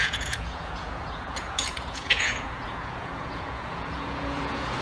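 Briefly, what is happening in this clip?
A metal spoon scraping and clinking against a mortar and a ceramic plate as mango salad is scooped out and served, in irregular sharp clicks and short scrapes. A steady low rumble runs underneath.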